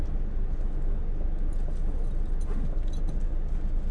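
Steady low rumble of a double-decker coach on a Scania K440IB chassis running at low speed, with a few faint rattles or clicks about one and a half to three seconds in.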